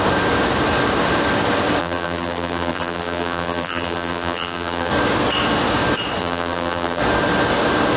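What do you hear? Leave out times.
Electric arc welding running steadily as weld is built up on a damaged vibrating-screen shaft, a continuous crackling hiss.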